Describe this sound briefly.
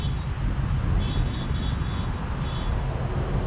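Road traffic rumbling past on a city street, with wind buffeting the microphone.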